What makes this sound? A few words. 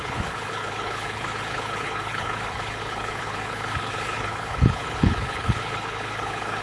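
car engine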